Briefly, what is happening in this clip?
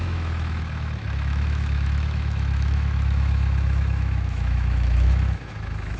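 Heavy diesel engine idling.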